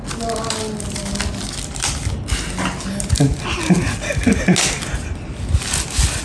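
Paper wrapping rustling and crinkling as a drone battery is slid out of its paper sleeve, with scattered small clicks and taps of handled plastic parts.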